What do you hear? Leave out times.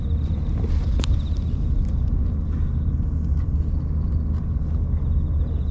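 Outdoor ambience dominated by a steady low rumble of wind on the microphone.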